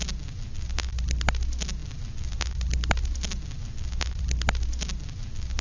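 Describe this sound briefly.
Old-film crackle effect: a steady low hum with frequent crackling pops and clicks, like a worn film reel or scratchy record.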